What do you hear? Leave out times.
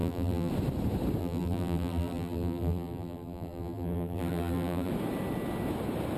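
Wind buffeting the microphone of a camera on a paraglider pilot in flight: a loud, steady noise, deep and mostly low in pitch.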